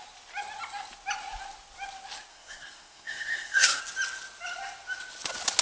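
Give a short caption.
A bird dog puppy whining in short, high-pitched whimpers, repeated throughout.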